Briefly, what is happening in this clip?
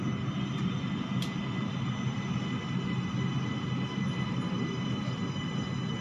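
Steady hum inside a stationary metro train car, from its air-conditioning and onboard equipment while it is held at the platform.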